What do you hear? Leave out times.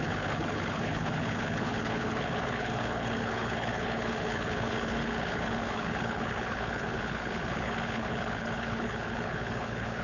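Small Kubota tractor's diesel engine running steadily while pulling a rear rotary tiller through wet soil.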